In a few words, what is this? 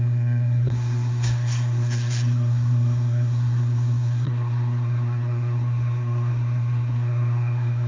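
electrical hum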